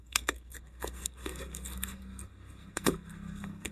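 Taped cardboard parcel being cut and torn open by hand: a few sharp clicks, about a third of a second in and again about three seconds in, with scraping and rustling of tape and cardboard between them.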